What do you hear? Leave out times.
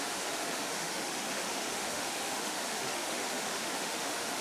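Fast-flowing river current rushing steadily.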